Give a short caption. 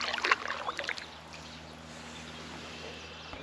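Kayak on calm water.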